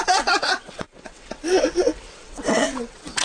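Speech: voices talking in short phrases, cut off abruptly about half a second in, then resuming in brief snatches.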